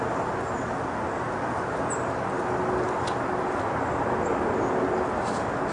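Steady outdoor background rumble and hiss, with a few faint high chirps and soft ticks over it.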